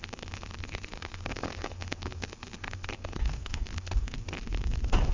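Crackly static and a steady low hum from a webcam microphone, with a run of heavy thumps and bumps from about three seconds in.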